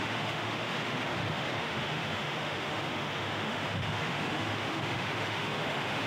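Shallow river flowing over a stony bed: a steady rush of running water.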